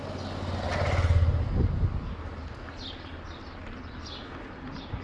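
A motorcycle approaches and passes close by, swelling to its loudest about one and a half seconds in and then fading, over a steady low rumble. From about two and a half seconds in, a bird chirps over and over in short falling notes, roughly twice a second.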